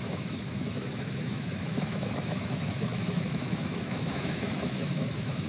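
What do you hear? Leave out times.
Floodwater rushing in a torrent down a town street.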